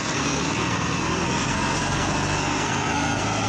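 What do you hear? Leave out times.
Fire engine's diesel engine running as the truck pulls away and drives off, with tyres hissing on the wet road.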